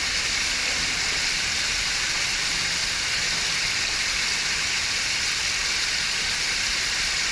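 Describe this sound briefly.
Tall, narrow waterfall: falling and splashing water making a steady, even hiss.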